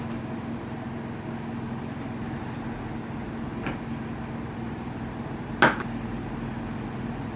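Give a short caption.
An aluminium pressure-cooker pot handled on a gas hob: a few metal clanks and knocks.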